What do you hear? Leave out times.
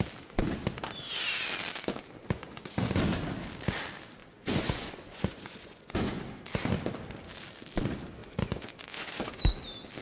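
Aerial fireworks display: a dense run of bangs and crackling bursts.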